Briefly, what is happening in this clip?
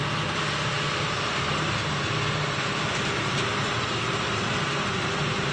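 Truck engine running steadily under way, heard from inside the cab along with road and wind noise.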